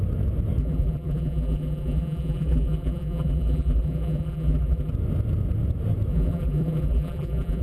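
Steady low rumble of the Shanghai Maglev train running, heard inside the passenger cabin. There is no rhythmic wheel-on-rail clatter, since the train is magnetically levitated.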